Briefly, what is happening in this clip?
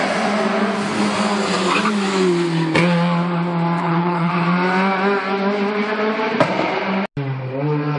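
A competition car's engine revving hard and easing off again and again through a tight course of chicanes, its pitch climbing and dropping with each burst of throttle.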